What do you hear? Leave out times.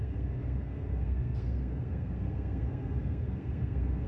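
Cabin noise of a Bombardier Q400 on the ground after landing: its two Pratt & Whitney PW150A turboprop engines and propellers running steadily, a low rumble with a constant hum.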